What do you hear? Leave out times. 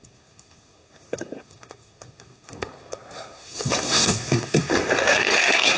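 A few faint clicks and taps.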